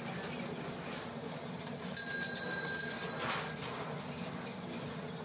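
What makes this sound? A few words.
bell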